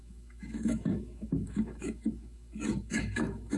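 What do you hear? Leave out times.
Hands pulling, rubbing and tapping at the stuck lid of an Ironrite ironer's housing.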